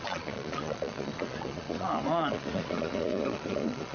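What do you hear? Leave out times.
Drain jetter running with its high-pressure hose working in a blocked interceptor drain: a steady low engine hum with watery noise and scattered knocks.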